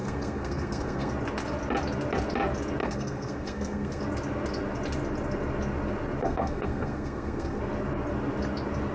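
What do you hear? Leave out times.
Intermittent short knocks and clacks of chopped onion and a bowl being handled on a wooden cutting board, in small clusters, over a steady background hiss.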